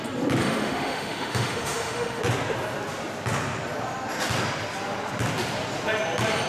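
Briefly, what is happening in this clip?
A basketball being dribbled on a hardwood gym floor, its irregular bounces echoing around a large sports hall.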